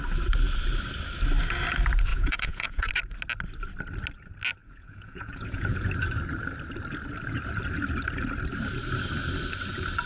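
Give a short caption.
Scuba diver breathing through a regulator underwater.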